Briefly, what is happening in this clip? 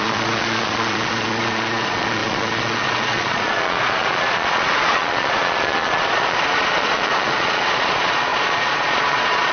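Electric motor and propeller of an Easystar model plane whining steadily under a thick hiss.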